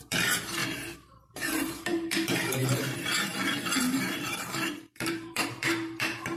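A stainless steel spoon stirring buttermilk in a metal pan, scraping against the pan's bottom and sides. There is a long spell of continuous stirring, then four or five short separate strokes near the end.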